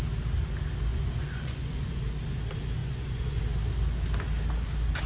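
Steady low mechanical rumble, with a few faint clicks about one and a half seconds in and near the end.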